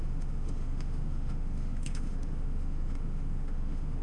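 Close-miked mouth sounds of a person chewing a mouthful of food, with a few soft wet clicks about two seconds in. A steady low hum runs beneath.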